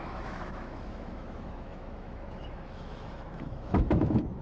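Steady noise of a stationary car idling, with a short burst of several loud knocks about four seconds in.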